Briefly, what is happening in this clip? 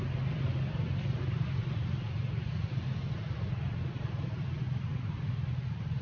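Steady low rumble.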